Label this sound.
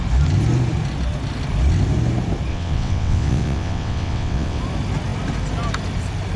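jeep engine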